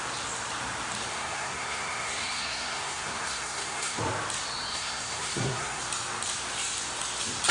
Matobamachi, Yahatanishi Ward, Kitakyushu, Fukuoka, Japan - Kyūdō Practice
Sony WM-D6C / Sony XII 46 / Roland CS-10EM
福岡県, 日本